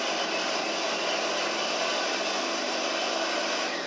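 Heavy-duty Chevrolet Silverado pickup's engine running hard under full load while dragging a truck-pull sled, a loud, steady noise that eases off near the end.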